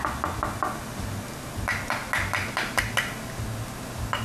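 Glass saucepan lid with a stainless steel rim, tapped with the fingers as a sound test of how solid it is. The taps come fast, about six or seven a second, in two runs with a short pause between and a couple more near the end.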